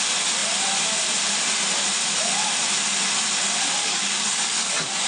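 Steady hiss of steam escaping from GWR King class 4-6-0 locomotive 6023 King Edward II at a stand. A single sharp click comes near the end.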